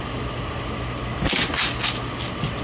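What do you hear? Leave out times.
A crumpled foil ball crackling as a cat bats it with its paw across the bottom of a box. The crackles come in three short bursts.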